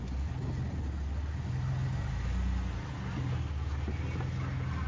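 Engine of a lifted Ford Ranger pickup running at low revs, its low rumble swelling and easing unevenly as it crawls over rocks.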